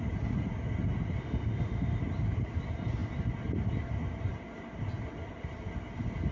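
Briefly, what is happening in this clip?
An uneven low rumbling noise runs throughout, with a faint steady high whine held over it.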